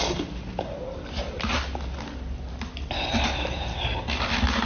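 A slurp of instant cup noodles at the start, then chewing and small wet mouth sounds.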